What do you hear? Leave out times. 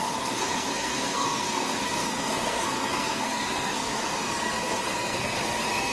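Steel bar pre-straightening, peeling and fine-straightening line running: a steady loud machine noise with a constant mid-pitched whine, broken by a few sharp metallic knocks.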